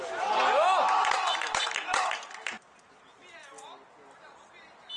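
Players and spectators shouting and cheering a goal, with a few sharp claps among the shouts; it cuts off abruptly about two and a half seconds in. Quiet outdoor ambience follows, and near the end comes a short blast of a referee's whistle.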